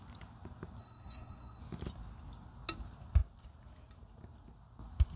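A few short, sharp metal clicks and taps from locking pliers and a hand seamer gripping a thin welded steel coupon as it is bent back and forth, a bend test of the flux-core weld. Between the clicks it is faint.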